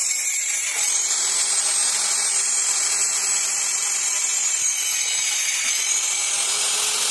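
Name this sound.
electric planer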